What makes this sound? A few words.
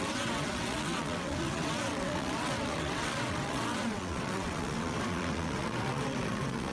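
hovercraft engine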